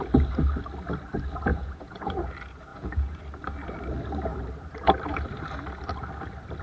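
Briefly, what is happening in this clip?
Seabird Discovery sea kayak being paddled on the sea: water sloshing and lapping against the hull and paddle, with irregular splashes and knocks throughout.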